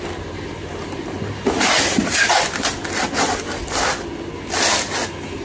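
Cardboard box rubbing and scraping as hands turn it over on a surface, in three short scratchy bursts from about one and a half seconds in to near the end.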